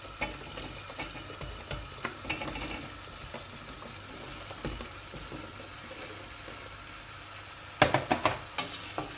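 Chopped leeks poured from a plastic basket into a stainless steel pot of sauce, with light rustling and scattered clicks over a faint sizzle. About seven and a half seconds in, a wooden spoon stirring the leeks knocks sharply against the steel pot several times in quick succession, the loudest sounds here.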